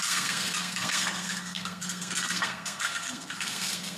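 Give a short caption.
A handheld reacher-grabber tool clicking and clanking against a metal fire extinguisher on a hard floor as it is poked and prodded: scattered sharp metallic clanks and rattles, with a faint steady hum underneath.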